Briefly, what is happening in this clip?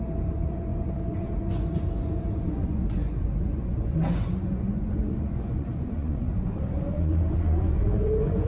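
Inside a Scania K230UB city bus on the move.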